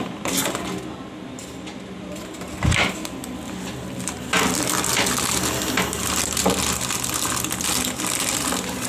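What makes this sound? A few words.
plastic packaging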